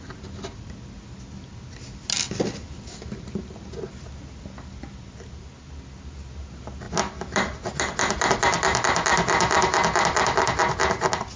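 Small needle file rasping the notch of a tiny wooden railroad tie in fast back-and-forth strokes, widening the groove so the rail joiner fits; the filing starts about two-thirds of the way in and stops just before a sharp knock near the end. A single sharp knock comes earlier, about two seconds in.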